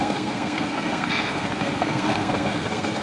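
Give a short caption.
Vinegar-and-water broth of a fish paksiw simmering in a stainless steel pan, bubbling steadily, with a few faint clinks of a metal spoon as broth is ladled over the fish.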